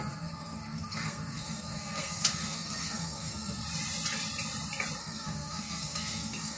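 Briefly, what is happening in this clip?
Meat and garlic sizzling in a hot stainless steel pot as they are stirred with a spatula.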